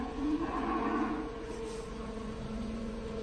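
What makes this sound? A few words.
cow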